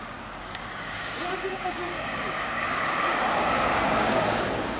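A car passing along the street, its sound swelling through the second half, with faint voices in the background.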